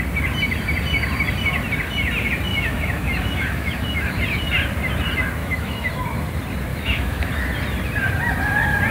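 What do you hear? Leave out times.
Birds calling and chirping.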